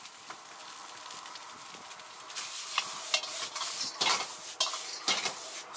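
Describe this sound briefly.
Egg fried rice sizzling in a wok over a high flame, with a metal ladle scraping and clanking against the wok again and again as the rice is stirred and tossed.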